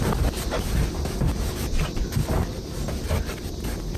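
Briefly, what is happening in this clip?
Cotton bedding rustling as a flat sheet is flapped out over a mattress and a quilted bedspread is spread and smoothed on top, with scattered light knocks.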